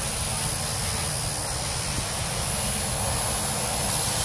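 XK K110 micro RC helicopter's brushless motor and rotor running steadily as it flies low, with wind noise on the microphone.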